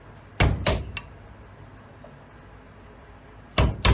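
Small hammer striking a small chisel against a knife's resin handle clamped in a metal bench vise, chipping the handle off: two sharp taps and a lighter one about half a second in, then another sharp tap near the end.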